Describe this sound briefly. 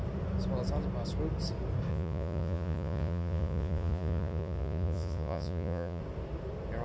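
Cabin noise of a moving New Flyer XD60 articulated diesel bus.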